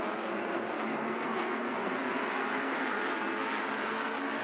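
A pack of SK Modified race cars at speed, their V8 engines running together in one loud, steady drone.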